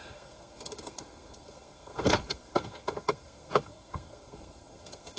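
Small socket ratchet clicking in short quick runs while a dash speaker's mounting screw is turned out, with a few separate louder clicks and knocks in between.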